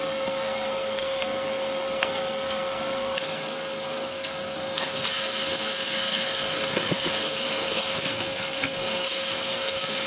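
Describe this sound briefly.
Stick-welding arc on stainless steel, a vertical-up cover pass, burning with a steady crackling hiss over a constant hum.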